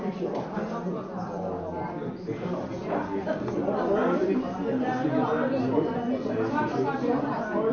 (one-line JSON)
{"title": "bonifazius, bürknerstr. - jazz concert", "date": "2011-02-12 23:35:00", "description": "cooljazz concert in the store", "latitude": "52.49", "longitude": "13.43", "altitude": "50", "timezone": "Europe/Berlin"}